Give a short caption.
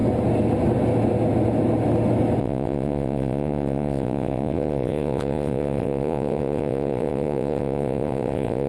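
Pilatus PC-12's single turboprop engine and propeller running steadily in cruise, heard inside the cockpit as a constant drone: a steady hum over a low rumble.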